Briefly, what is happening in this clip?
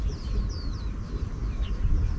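Small birds chirping over a steady low rumble.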